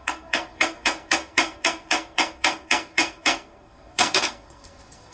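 Sharp metal-on-metal taps from a small tool worked against the throttle spindle and butterfly screw of a Weber DCOE carburettor. There is a quick, even run of about thirteen taps at roughly four a second, then a short pause and two more near the end.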